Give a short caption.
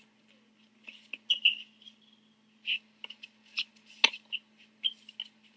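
Tennis rally on a hard court.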